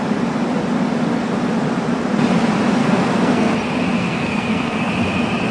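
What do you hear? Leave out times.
Korail electric commuter train running along the platform track.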